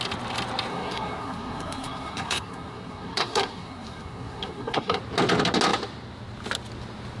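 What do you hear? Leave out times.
Hand ratchet clicking in quick runs, with metal clinks from the socket and bolts, as the 10 mm bolts holding a throttle body are loosened and taken out.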